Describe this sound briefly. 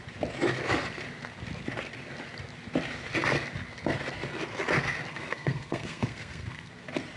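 Spatula folding flour into whipped egg batter for a genoise sponge.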